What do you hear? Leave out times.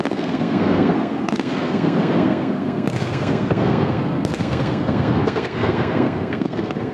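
Fireworks display at full intensity: a dense, continuous barrage of aerial shells bursting.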